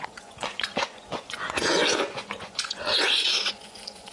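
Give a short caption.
Close-miked wet chewing of soft, saucy red-braised beef bone marrow: steady mouth clicks and smacks.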